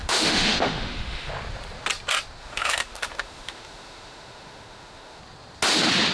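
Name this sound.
rifle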